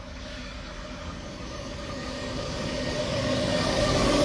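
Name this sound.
freight train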